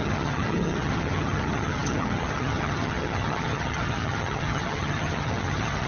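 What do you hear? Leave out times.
Steady rain falling during a thunderstorm.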